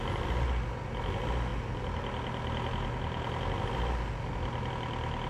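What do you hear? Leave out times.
Linde H50D diesel forklift running, with a steady engine drone and whine that swells a few times.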